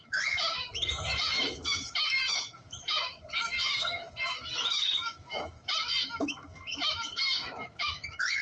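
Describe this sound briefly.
Cockatiels chirping: many short, high calls in quick runs, with brief lulls.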